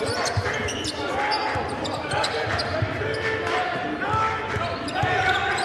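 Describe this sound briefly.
Court sound at a basketball game: a basketball dribbled on the hardwood floor, with faint voices of players and coaches calling out across a large, echoing gym and no crowd noise.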